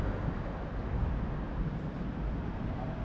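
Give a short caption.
Road traffic going by.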